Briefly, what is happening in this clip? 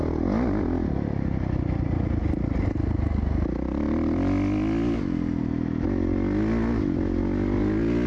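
Dirt bike engine under way on a dirt trail, its pitch rising and falling again and again as the throttle is opened and closed.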